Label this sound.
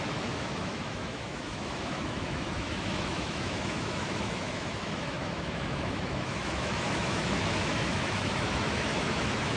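ocean waves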